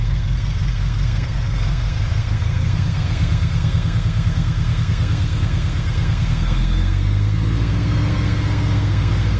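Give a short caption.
Scion FR-S flat-four boxer engine with a new Tomei unequal-length header, idling just after its first start on the freshly installed engine, with a pulsing, uneven note.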